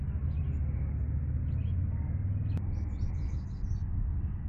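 Birds chirping in short, high calls, with a cluster of quick notes about three seconds in, over a louder, steady low rumble.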